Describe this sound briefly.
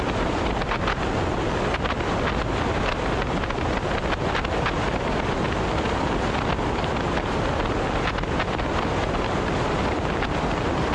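Steady rush of wind and tyre noise from a car travelling at expressway speed, with wind hitting the microphone; it holds even, with no changes.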